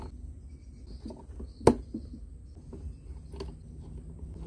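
Metal clicks and knocks of a T-handle spark plug socket wrench working the spark plug loose on an RC boat engine, with one loud sharp click about two seconds in and a few fainter taps around it.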